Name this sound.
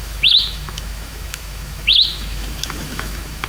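bird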